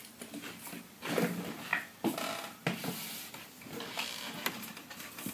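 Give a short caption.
Someone biting into and chewing kettle-cooked potato chips.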